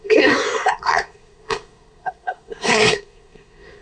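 A person laughing hard in a few bursts: a high, squealing laugh with its pitch sliding up and down, a second burst, a sharp click, then a breathy wheezing gasp about two and a half seconds in.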